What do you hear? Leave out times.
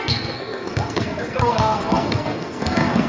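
A basketball bouncing on a hardwood gym floor during play, mixed with indistinct shouting from players and onlookers in a large, echoing gym.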